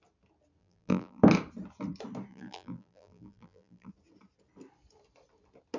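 Clicks and light rattles of an electrical outlet and its wires being handled at a wall box while the old cable is unhooked: a flurry of sharp clicks about a second in, scattered ticks after, and a few more clicks near the end.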